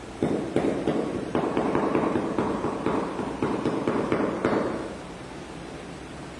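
Mallet tapping a terracotta floor tile down into the wet mortar bed: a quick run of many sharp taps, stopping about four and a half seconds in.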